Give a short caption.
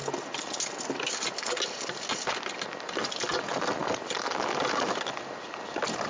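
Handling noise from assembling a fabric enclosure on a metal-tube frame: rustling and crinkling of the fabric and plastic with clicks and knocks from the metal tubes and plastic corner joints. It starts with sparse clicks and a brief rustle.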